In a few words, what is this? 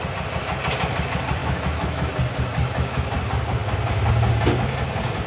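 machine hum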